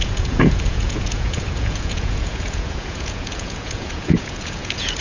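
Underwater ambience heard through the camera: a steady low rumble of moving water with fine, scattered crackling clicks, and two dull knocks, the louder one near the end.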